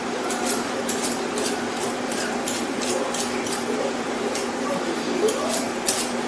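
Small kitchen knife peeling a potato: short scraping strokes of the blade against the skin, about three a second, a few louder ones near the end, over a steady low hum.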